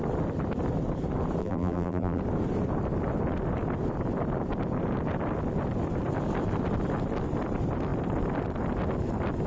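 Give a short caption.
Wind rushing over the built-in microphone of a camera on a moving motor scooter, with the scooter's engine and the surrounding motorbike traffic underneath; loud and steady throughout.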